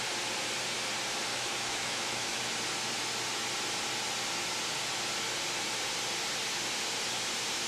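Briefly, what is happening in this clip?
Plastic recycling and pelletizing line machinery running: a loud, even rushing noise with a few steady hum tones.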